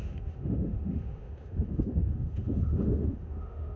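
Wind buffeting the microphone, a low rumble that swells in gusts, with one sharp click about two seconds in as a stiff board-book page is turned.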